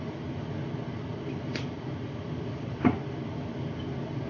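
Steady fan-like hum, with a short light click a little under two seconds in and a sharper knock about three seconds in.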